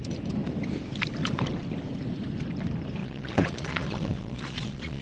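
Fishing kayak on the water: a steady low rustle of water and wind, with a few light knocks and clicks from the boat and gear at scattered moments.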